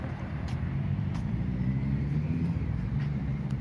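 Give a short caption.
A motor vehicle engine running steadily.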